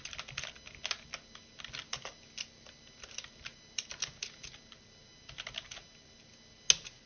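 Typing on a computer keyboard: irregular runs of key clicks, with one much harder keystroke about six and a half seconds in.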